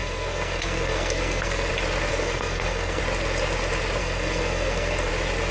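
Frozen mixed vegetables sizzling steadily in hot oil in a frying pan, with a few light clicks in the first half.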